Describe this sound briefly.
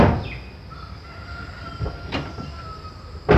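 Outdoor ambience: birds chirping and calling over a steady high drone, broken by several sharp knocks.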